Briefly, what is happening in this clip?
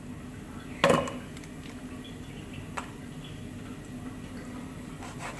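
A broad cleaver cutting salted squid on a plastic cutting board: irregular knocks of the blade against the board.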